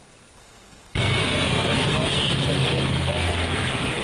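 Street recording that cuts in abruptly about a second in: a motor vehicle's engine running with people's voices over it.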